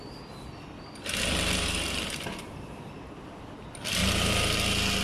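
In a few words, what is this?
sewing machine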